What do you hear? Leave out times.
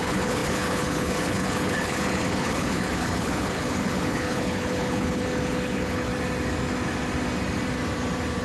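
Automatic horizontal baling machinery running: a steady machine hum with a few steady whining tones.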